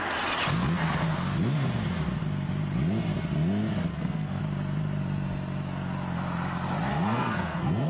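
Motorcycle engine running, revved up and down over and over on a steady drone that sets in just under a second in.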